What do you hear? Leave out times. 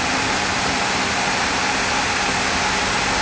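Cabin noise of a McDonnell Douglas MD-83 taxiing.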